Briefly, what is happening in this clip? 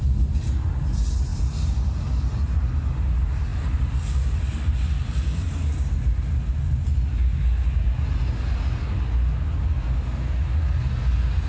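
Video installation's soundtrack: a loud, steady, deep rumbling drone, with a fainter hiss above it that swells and fades.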